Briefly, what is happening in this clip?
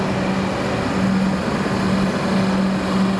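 Comeng electric multiple unit pulling out of the platform.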